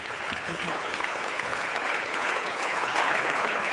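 Concert audience applauding: a steady, dense wash of many hands clapping.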